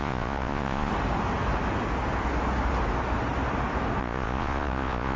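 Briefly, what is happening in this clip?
Steady city ambience: a constant hum of distant road traffic, with no distinct events.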